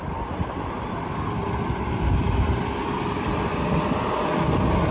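Road traffic passing on a busy multi-lane road, a steady rush of tyres and engines that grows louder toward the end as a vehicle comes closer.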